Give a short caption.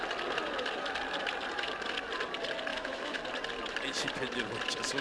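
Baseball TV broadcast sound of a ballpark.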